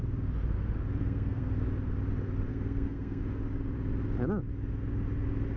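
Royal Enfield Interceptor 650's parallel-twin engine, with aftermarket exhausts, running steadily under way over wind rush. A short spoken word cuts in near the end.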